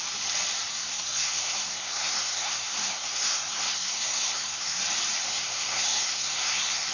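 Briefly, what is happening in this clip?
Soaked rice frying in hot ghee with whole spices in a kadhai, sizzling steadily, with the scraping of a wooden spatula stirring it through the pan.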